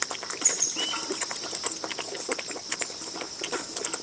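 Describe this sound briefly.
Two puppies lapping milk from a steel plate: a steady run of small, irregular wet clicks from their tongues.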